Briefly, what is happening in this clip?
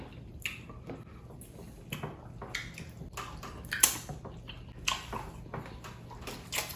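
Wet eating sounds of slimy okra soup and amala: chewing, lip smacks and slurps, an irregular run of short wet clicks.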